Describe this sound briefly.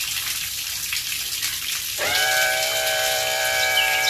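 Power trim and tilt motor on a 1973 65 hp Evinrude outboard whining as it tilts the engine.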